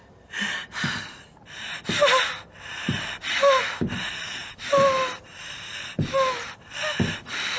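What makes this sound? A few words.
woman breathing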